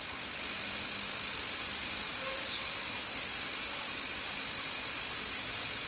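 Ultrasonic cleaner running: a steady hiss and hum from the tank.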